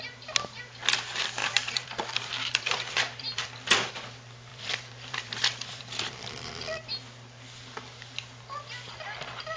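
Buttons on a plastic Elmo toy phone being pressed over and over, a run of sharp, irregular clicks.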